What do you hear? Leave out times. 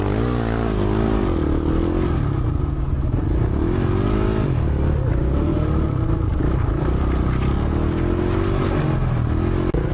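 Dirt bike engine being ridden hard, revving up and down repeatedly as the throttle is worked.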